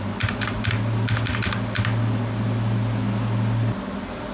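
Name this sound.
computer keyboard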